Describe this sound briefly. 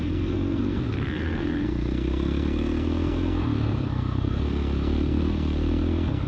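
Single-cylinder four-stroke KTM XC-F dirt bike engine recorded on the bike while riding, with the revs rising and falling over and over as the throttle is worked, and some rattle from the bike.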